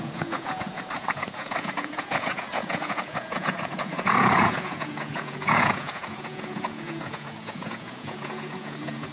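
A horse's hooves striking the sand footing of a dressage arena, with two loud, short, noisy bursts about a second and a half apart near the middle.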